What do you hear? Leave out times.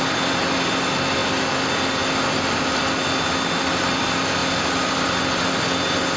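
Hot-coil spring winding machine running as a red-hot steel bar is wound onto its rotating mandrel.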